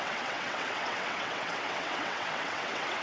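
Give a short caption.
Small stream running over rocks, a steady, even rush of water.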